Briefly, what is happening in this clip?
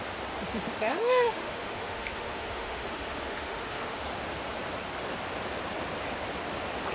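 Shallow creek running steadily over a gravel and stone bed, a continuous rushing of water.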